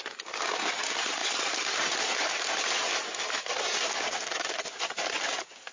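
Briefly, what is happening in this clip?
A plastic sack crinkling and rustling as it is carried and handled.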